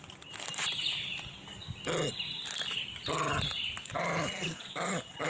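A series of about five loud barks, roughly one a second, starting about one and a half seconds in, each falling in pitch.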